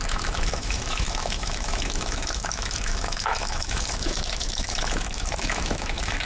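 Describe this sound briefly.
Water running from bamboo spouts into a stone shrine purification basin (temizuya), a steady splashing trickle, with a few light knocks.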